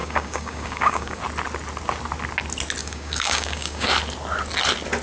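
A person eating: chewing with small clicks of the mouth, and a few louder crunchy bites in the second half.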